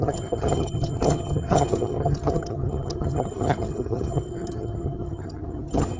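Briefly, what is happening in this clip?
Begode Master electric unicycle riding down a loose dirt trail.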